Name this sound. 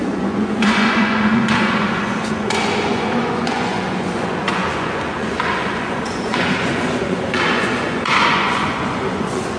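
footsteps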